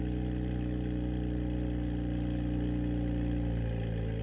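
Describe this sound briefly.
A sports car engine running loudly through its exhaust at a steady, unchanging pitch.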